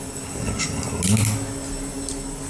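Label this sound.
utility knife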